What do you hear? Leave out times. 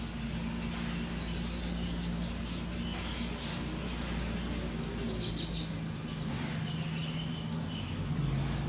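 Steady insect chirring in the background over a low hum.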